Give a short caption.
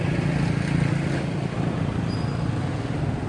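A vehicle engine running steadily at idle, a low, even hum.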